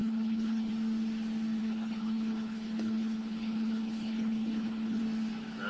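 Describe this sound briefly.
Steady low-pitched hum, a single unchanging tone.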